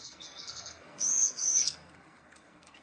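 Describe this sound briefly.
Female bar-winged prinia (ciblek) calling to attract a male, as used for luring.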